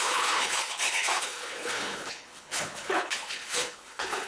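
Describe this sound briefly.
Pointed trowel scraping and spreading wet cement over a cabinet top.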